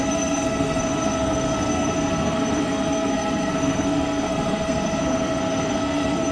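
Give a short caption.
Helicopter engine running steadily: an even hiss with a constant whine.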